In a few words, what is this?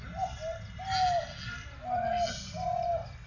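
bird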